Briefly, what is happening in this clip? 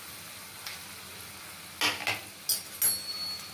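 Dal vada balls sizzling steadily in hot oil in a small aluminium kadai.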